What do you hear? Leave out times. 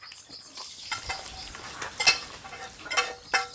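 A dog eating cooked rice.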